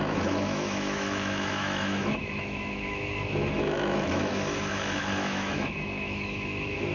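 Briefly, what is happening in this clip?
A belt-driven wood lathe turning a wooden disc.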